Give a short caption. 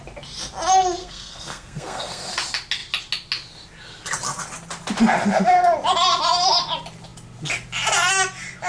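Infant girl laughing in several bouts of rapid, pulsing giggles.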